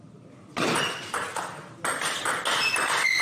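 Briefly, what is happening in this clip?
Table tennis rallies: the plastic ball clicking off the rubber-faced paddles and bouncing on the table in quick runs of strokes.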